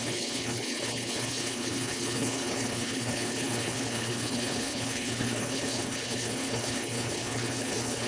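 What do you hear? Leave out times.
Thermoforming (vacuum-forming) machine running in automatic mode.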